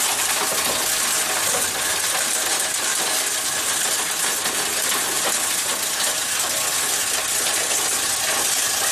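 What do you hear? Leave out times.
A 7.5 HP scissor-cut plastic granulator grinding white plastic scrap.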